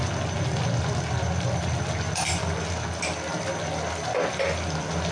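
Mutton mince and bitter gourd simmering in an open aluminium pressure cooker on the stove: a steady low hum with a faint sizzle. A few sharp clinks break in during the second half, two close together near the end.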